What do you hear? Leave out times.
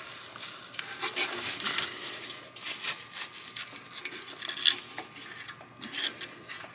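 Irregular metallic clicks, taps and scrapes of a small hand pick working the rubber boot off the rear lower knuckle bushing on a Saab 9-5's rusty suspension arm.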